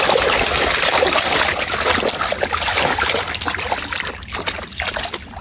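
Rustling and swishing of long wet grass, with many small crackles, easing off toward the end.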